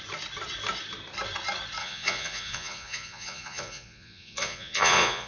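Wire whisk beating a flour-and-jaggery batter in a ceramic bowl, its wires clicking rapidly against the bowl as lumps are beaten out. The whisking stops about four seconds in, and a single louder clink sounds near the end.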